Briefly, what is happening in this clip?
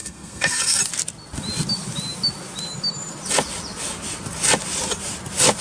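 A kitchen knife peeling and cutting an onion on a wooden cutting board: irregular clicks, scrapes and taps of the blade against the board and the onion skin.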